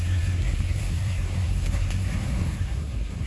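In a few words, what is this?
vehicle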